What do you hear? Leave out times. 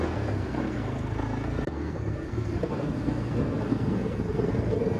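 Honda RS150 motorcycle's single-cylinder engine pulling away from a stop and riding on, its note rising and falling with the throttle, over a continuous low rumble of wind.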